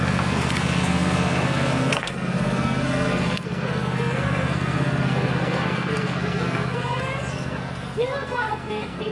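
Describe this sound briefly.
Petrol lawn mower engine running steadily under load.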